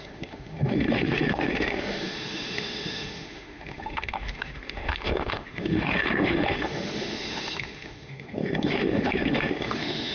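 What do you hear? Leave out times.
Scuba diver breathing through a regulator underwater.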